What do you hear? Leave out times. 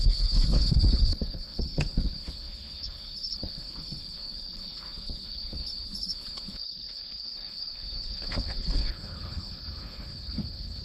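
Crickets trilling steadily in a continuous high band.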